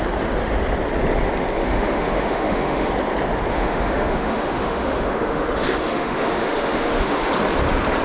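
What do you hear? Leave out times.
Shallow mountain river rushing steadily over a rocky riffle.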